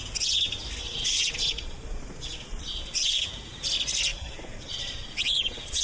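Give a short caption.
House sparrows chirping.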